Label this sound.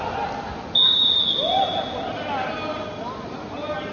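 whistle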